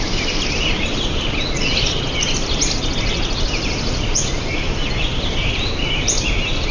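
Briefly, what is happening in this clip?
Birds chirping and singing.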